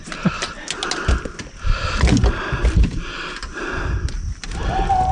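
Handling noises: scattered clicks and knocks, with one louder thump about two seconds in.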